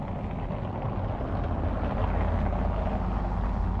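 A car driving past on a cobblestone road: a steady tyre and engine rumble that swells a little as it goes by.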